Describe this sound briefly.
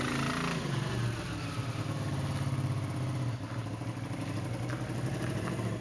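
1981 Honda CX500 V-twin engine running under way.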